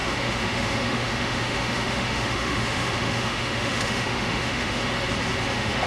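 Steady mechanical hum with an even rushing noise, as from a running fan, holding level without change.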